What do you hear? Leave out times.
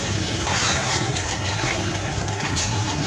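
Wind rumbling on the microphone in an open field, with scattered light crackles and rustles from peanut plants being pulled out of wet ground by hand.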